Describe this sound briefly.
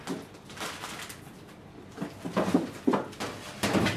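Boxes and plastic-wrapped snack packets being handled and set onto shelves.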